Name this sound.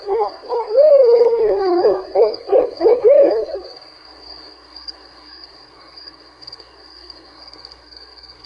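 owl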